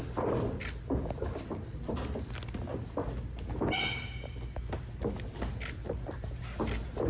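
Irregular thumps and scuffs of two grapplers' bare feet and bodies shifting on a padded vinyl mat, over a steady low hum of the hall. A brief high squeak about three and a half seconds in.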